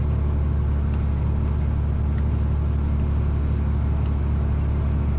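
Tractor engine running steadily under load, driving a bush hog rotary cutter through heavy weeds, which it is cutting well.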